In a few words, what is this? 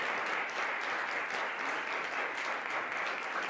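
audience applause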